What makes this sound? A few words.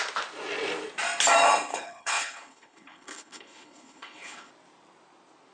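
dishes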